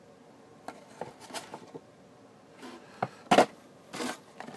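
Handling noise from cardboard figure boxes being shifted: scattered light taps and rustles, with a sharper knock about three and a half seconds in and a brief rustle soon after.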